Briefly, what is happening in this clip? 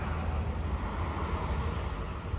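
Aurizon freight train rolling past.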